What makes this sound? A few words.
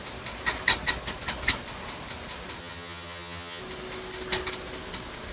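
computer mouse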